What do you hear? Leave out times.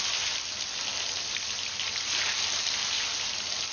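Running shower water spraying down in a steady hiss.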